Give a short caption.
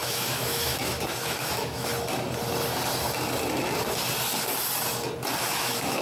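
Red plastic cups slid and shuffled quickly over a wooden tabletop: continuous scraping and rubbing, with many light knocks as the cups are pushed about.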